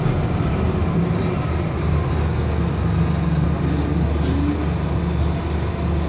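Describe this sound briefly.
Scania K230UB single-deck bus, its engine and drivetrain running steadily as it drives, heard from inside the passenger saloon.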